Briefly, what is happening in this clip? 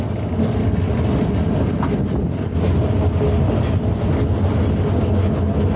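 PCC streetcar running along its track, heard from an open window: a steady rumble and motor hum, with scattered clicks of the wheels on the rails.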